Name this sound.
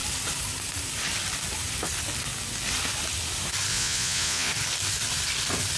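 frying pan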